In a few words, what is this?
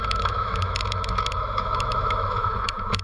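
dirt bike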